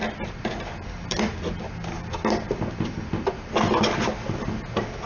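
Scattered clicks and knocks of mower parts being handled and fitted: one about one and a half seconds in, another about two and a half seconds in, and a short cluster near four seconds, over a faint low hum.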